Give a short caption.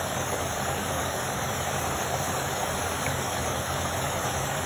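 Water spilling over a small stone weir in a woodland stream.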